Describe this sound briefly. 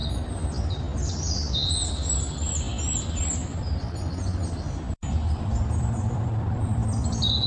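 Small songbirds singing and chirping, with many short high trills and calls one after another, over a steady low rumble of background noise.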